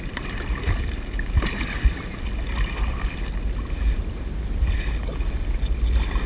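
Kayak paddle strokes dipping and splashing in river water, every second or two, over a low steady rumble.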